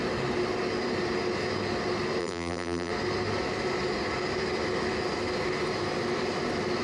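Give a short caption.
Metal lathe running steadily while chambering a rifle barrel with a chamber reamer, its motor and gearbox giving an even hum with several constant whining tones.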